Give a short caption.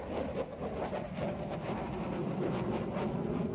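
Eurofighter Typhoon's twin Eurojet EJ200 turbofans in a display pass.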